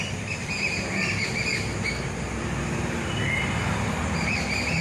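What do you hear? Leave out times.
Small birds chirping.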